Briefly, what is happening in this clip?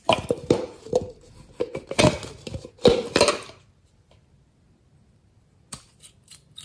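Crackling, crinkling plastic as a clear plastic container of green clay is squeezed and handled.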